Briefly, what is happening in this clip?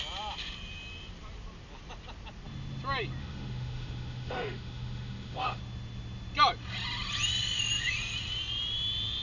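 Electric RC drag cars' motors whining as they run.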